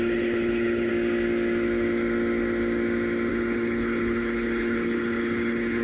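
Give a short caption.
CNC lathe's driven milling unit running a solid carbide HAIMER chamfer end mill through a spiral groove in X37CrMoV5-1 (1.2343) tool steel.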